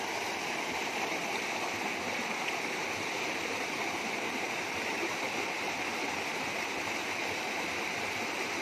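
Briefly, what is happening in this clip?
Shallow rocky stream rushing over boulders in a steady hiss of white water.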